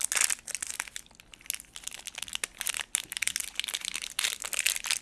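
Chocolate wrappers and packaging being crinkled and crackled as they are handled and opened: a dense run of irregular crackles.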